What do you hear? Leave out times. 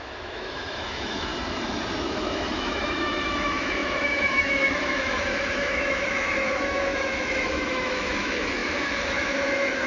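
ED4M suburban electric multiple unit passing along the line: a rumble of wheels on rails with a whine that sinks slightly in pitch.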